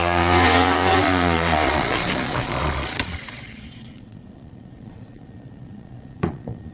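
Trumpf C160 cordless double-cut shear running and cutting through a sheet-metal channel: a loud motor whine with a hiss of shearing metal, its pitch sinking over the last second or so before it stops about two and a half seconds in. A sharp click follows, and a short knock later on.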